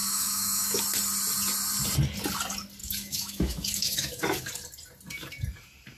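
Kitchen tap running into a stainless-steel sink as dishes are washed, a steady hiss that is shut off about one and a half seconds in. Scattered knocks and clatter follow, dying away near the end.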